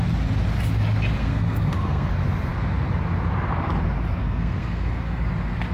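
Steady low outdoor rumble of background noise with no clear single source, and a few faint ticks.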